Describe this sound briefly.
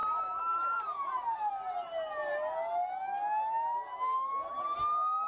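Two police vehicle sirens wailing, each in a slow rise and fall, overlapping out of step with each other. These are most likely the sirens of Guardia Civil patrol 4x4s.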